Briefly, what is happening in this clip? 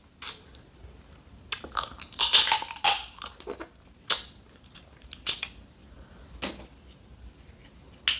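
Boiled snow crab leg shells cracked and broken apart by hand, a string of short sharp cracks and clicks, mixed with chewing of the crab meat.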